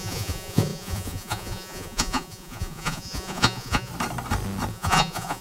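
A few scattered light metallic clicks and ticks as a screwdriver turns a screw through a circular saw's metal shoe into its clamping plate.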